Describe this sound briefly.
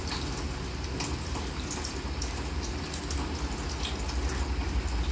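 Rain falling on a grass lawn, a steady hiss dotted with many small drip ticks.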